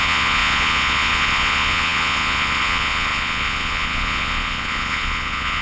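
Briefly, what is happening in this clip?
KTM 530 EXC single-cylinder four-stroke dirt bike engine running on the move, its pitch rising and falling with the throttle.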